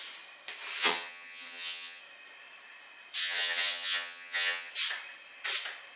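Toiletries being handled at a bathroom sink: a series of about eight short, sharp, hissy bursts, several close together about three seconds in, with quiet between.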